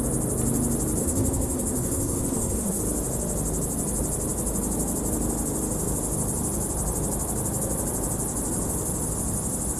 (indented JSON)
{
  "title": "Solesmeser Str., Bad Berka, Deutschland - Flight Over Biospace *Binaural",
  "date": "2021-08-05 20:48:00",
  "description": "*Binaural - best listening with headphones.\nThis recording chronicles sounds of nature typical of summer nights juxtaposed against anthrophony. Sounds in the left and right channels exhibit acoustic energies and rhythmical textures.\nIn the sound: Crickets, soft winds, car engine, wings and voice of an unknown bird.\nGear: Soundman OKM with XLR and Adapter, ZOOM F4 Field Recorder.",
  "latitude": "50.90",
  "longitude": "11.29",
  "altitude": "289",
  "timezone": "Europe/Berlin"
}